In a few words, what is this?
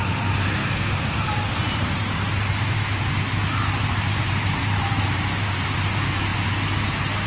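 outdoor ambience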